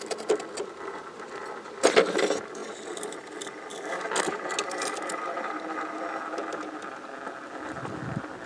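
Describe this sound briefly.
Small electric RC rock crawler crawling over rocks.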